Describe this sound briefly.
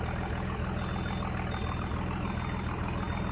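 Volvo Penta 4.3 carbureted V6 marine engine idling steadily on a bench test run before installation.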